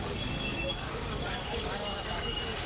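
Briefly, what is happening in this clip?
Busy street traffic at night: a steady rumble of auto-rickshaw and motorcycle engines mixed with the chatter of a crowd of passers-by.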